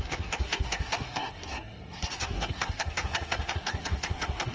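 Royal Enfield Himalayan's single-cylinder engine being cranked on the electric starter in two tries, a rapid even pulsing with a short break about two seconds in. The engine does not catch: a no-start that the riders put down to an engine problem.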